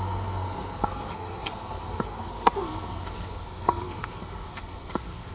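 Tennis rally on a hard court: a string of sharp pops as the ball is struck by the rackets and bounces on the court, roughly one every half second to second, over a steady low background hum.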